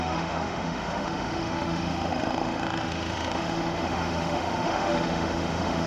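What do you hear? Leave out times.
A turbine helicopter hovering just above a helipad. Its main rotor beats steadily over the engine's steady whine.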